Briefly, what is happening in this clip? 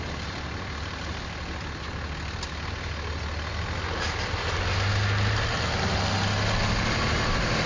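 Pickup truck towing a large dump trailer drives past.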